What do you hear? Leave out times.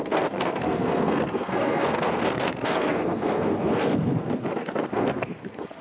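Wind buffeting the microphone in uneven gusts, with indistinct voices under it.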